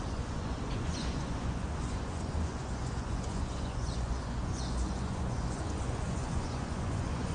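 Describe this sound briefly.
Open-air ambience: a steady low wind rumble on the microphone, with scattered short, high bird chirps throughout.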